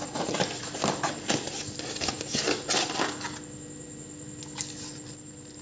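A cardboard fast-food box being opened by hand: a run of crackling, snapping paperboard sounds and rustles for about three seconds as the folded lid tabs are pulled free and lifted, then a single faint click near the end.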